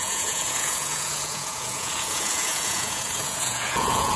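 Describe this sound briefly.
Wood lathe running while sandpaper is held against the spinning turned piece, a steady hiss of abrasive on wood over the hum of the machine. The sound changes abruptly in tone a few times.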